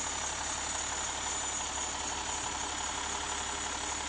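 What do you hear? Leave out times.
Cummins ISX inline-six diesel engine of a Kenworth W900 tractor idling steadily.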